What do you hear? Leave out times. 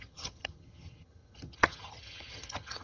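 Clear plastic photocard sleeves of a small collect book crinkling and rustling as photocards are shuffled and slid into the pockets, with many light clicks and taps of the cards.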